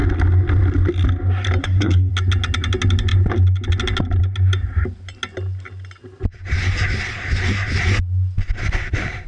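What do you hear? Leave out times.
BMX bike rolling over wet pavement, heard through a frame-mounted GoPro Hero 3's housing: a steady low rumble of tyres and wind.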